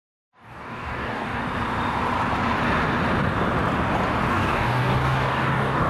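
Road traffic on a highway: cars passing with steady tyre and engine noise, fading in from silence about half a second in. A low engine hum stands out briefly near the end.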